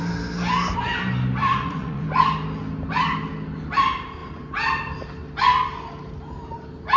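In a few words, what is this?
dog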